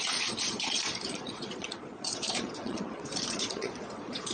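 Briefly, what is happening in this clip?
Thin plastic bag rustling and crinkling as it is handled, in two faint spells of crackles.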